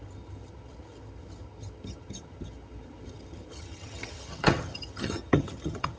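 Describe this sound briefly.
Hands and a small metal hand roller working a mesh prefilter into a plastic intake panel frame.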